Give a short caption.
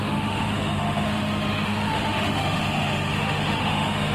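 Heavy construction machinery engine running steadily: a constant low drone that neither rises nor falls, with voices faintly underneath.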